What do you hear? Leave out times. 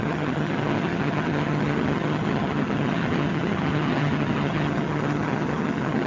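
Steady engine and airflow noise of an aircraft in flight, heard on board.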